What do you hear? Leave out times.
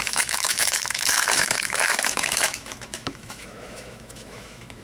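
Wrapper of a 2013-14 Panini Prizm hockey card pack crinkling as it is torn open and handled.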